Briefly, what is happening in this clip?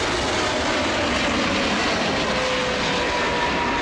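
Boeing 777-300ER's GE90 turbofan engines on landing approach, a steady jet roar with faint tones that slowly fall in pitch as the airliner passes low overhead.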